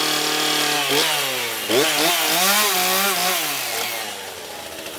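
Two-stroke gas chainsaw cutting into a wooden carving, its engine pitch rising and falling as the throttle is worked. About four seconds in it drops to a quieter, steadier sound.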